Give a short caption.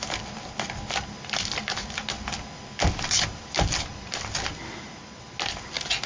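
Hands rubbing and pressing a glued paper cutout flat on a journal page.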